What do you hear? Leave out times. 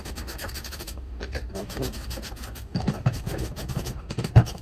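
Ratchet wrench clicking rapidly as 10 mm bolts are backed out, in two long runs of fast, even clicks.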